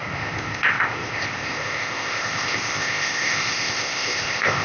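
Fried masala in a pan sizzling as a little water is stirred in, a steady sizzle that grows slightly louder, with the oil already separated from the spice paste. The spatula knocks sharply against the pan twice, about a second in and near the end.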